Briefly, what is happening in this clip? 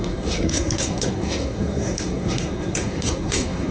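Kitchen shears snipping yellow fat off a raw chicken drumstick: faint, scattered snips.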